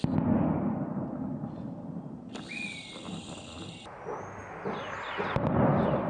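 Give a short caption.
Festival rockets (cohetes) going off in the distance.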